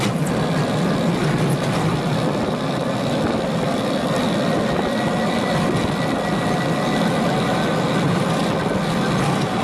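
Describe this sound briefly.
Steady noise of a bicycle being ridden along a paved path: tyres on the pavement and wind on the handlebar-mounted microphone.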